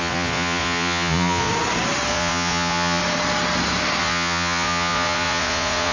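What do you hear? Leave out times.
Small engine of a rice-hauling sled machine running loud and steady.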